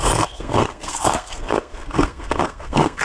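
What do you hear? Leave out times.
Clear hard ice being bitten and chewed: a rapid, crisp run of crunches and cracks close to the microphone, with only brief breaks.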